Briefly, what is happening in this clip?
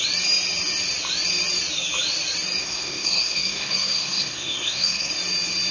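Small electric rotor motors of a toy RC helicopter whining at a high pitch as it hovers.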